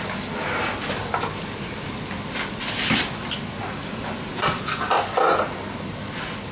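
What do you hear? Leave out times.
Scattered clinks and clatters of a metal dog bowl and a handheld treat dish: about eight separate sharp knocks, a few with a brief metallic ring.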